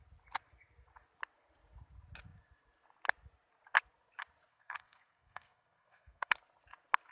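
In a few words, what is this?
clicks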